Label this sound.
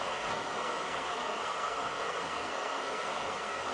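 background hiss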